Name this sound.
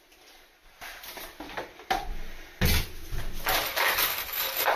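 tools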